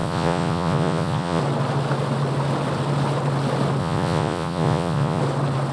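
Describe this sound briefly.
Motorboat running at speed under outboard power: a steady low engine drone over rushing water and wind on the microphone.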